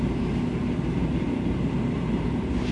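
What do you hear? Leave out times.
Steady hum and whoosh of an electric blower fan running while a handheld powder coating gun sprays powder onto a part, with a few faint clicks along the way.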